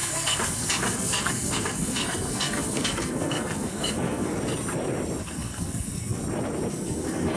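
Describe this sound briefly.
Antique steam traction engine running at a stationary idle.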